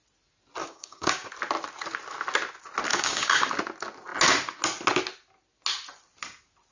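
Clear plastic blister packaging crackling and crinkling as it is pulled apart by hand, with sharp snaps about one and a half and four and a half seconds in, then a few light clicks near the end.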